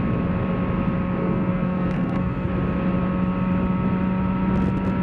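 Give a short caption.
Yamaha XJ6's inline-four engine running steadily at a cruise of about 100 km/h, with wind rushing past.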